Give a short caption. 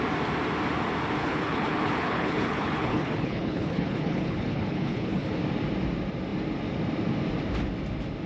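Airbus A320 cabin noise through landing.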